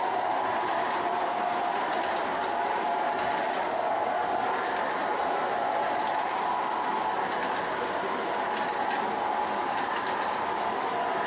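Standard Gauge tinplate passenger cars of an MTH reproduction Lionel State Set rolling past on three-rail track: a steady metallic running noise from the wheels, with scattered sharp clicks.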